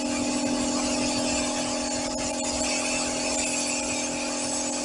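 Air-fed spray gun hissing steadily as it sprays upholstery glue onto foam, with a steady hum underneath; the spray breaks off briefly twice a little before halfway.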